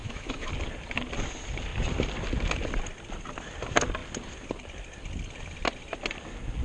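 Mountain bike rolling over rocky dirt singletrack: a steady rumble of tyres on dirt and rock, with scattered sharp clicks and knocks from the bike jolting over rocks, the loudest about three and a half and five and a half seconds in.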